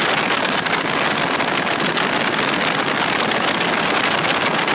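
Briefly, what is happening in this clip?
Loud, steady engine and wind noise inside a small aircraft in flight.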